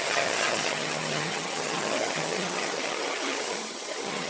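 Water hose spraying onto a helicopter's bare aluminium fuselage, rinsing off the acid etch before the Alodine conversion coating; a steady rushing hiss of spray that tapers off near the end.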